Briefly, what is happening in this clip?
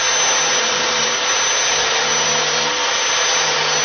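Electric angle grinder with an abrasive disc running at a steady high whine while grinding the metal ferrule of a knife handle.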